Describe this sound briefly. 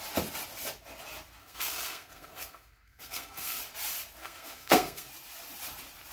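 A thin styrofoam insulation sheet being bent and pushed into an aluminum garage door panel, rubbing and scraping against the door's metal frame in uneven strokes.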